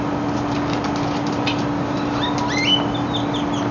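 Dalmatians scuffling on concrete, with scattered light ticks from their claws over a steady hum. A bird chirps a quick run of high notes about two and a half seconds in.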